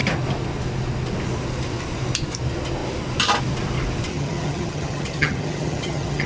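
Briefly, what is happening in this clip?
Stainless steel pans, trays and utensils clinking and knocking now and then over a steady low kitchen hum.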